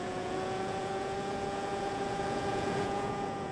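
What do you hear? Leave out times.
Bixler 3 RC plane's electric motor and propeller whining in flight, with air rushing past.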